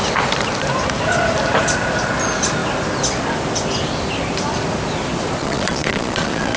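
Distant roosters crowing faintly, with scattered small bird chirps over steady background noise. About five and a half seconds in, three sharp clicks come close together.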